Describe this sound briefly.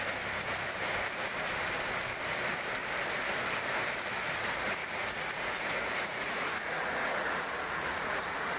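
Heavy rain falling steadily, an even hiss of the downpour on the street and nearby surfaces.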